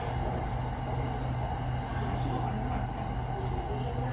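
Inside a Bangkok SRT Red Line electric commuter train running at speed: a steady cabin rumble with a constant low hum.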